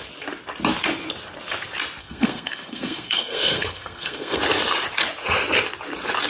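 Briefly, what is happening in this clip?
Close-up eating sounds of two people eating chicken chowmein noodles with chopsticks: irregular chewing and slurping of noodles, broken by many small sharp clicks.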